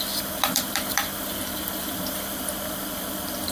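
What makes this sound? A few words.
thermometer button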